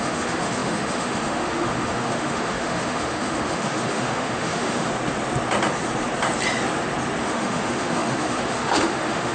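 Prismacolor colored pencil rubbing on paper in steady shading strokes, with a few brief clicks in the second half.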